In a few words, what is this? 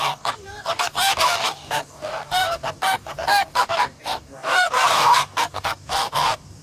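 goose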